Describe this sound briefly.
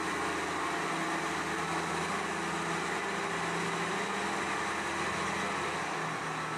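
Iveco front-lift garbage truck's diesel engine running steadily as the truck reverses.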